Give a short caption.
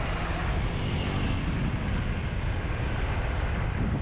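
Wind buffeting the microphone with a low rumble, while a vehicle passes by.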